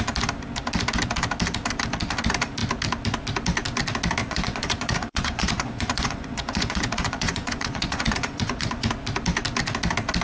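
Rapid, irregular small clicks and taps in a dense run, with a brief break about halfway through.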